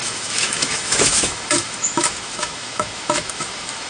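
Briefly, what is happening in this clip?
Wooden poles knocking and clattering against one another and the ground as they are stood up for a lean-to framework, with rustling of leaf litter.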